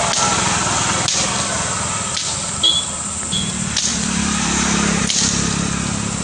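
A hand blade chopping at the base of a woody stem at ground level: about four sharp strikes roughly a second apart, over a steady low rumble.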